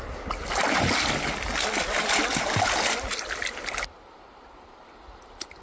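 Water splashing and sloshing as a person works by hand in a shallow pond under a brush pile, feeling for fish, with a few plops. The splashing cuts off suddenly about three and a half seconds in, leaving a faint hiss.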